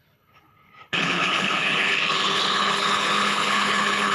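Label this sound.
blender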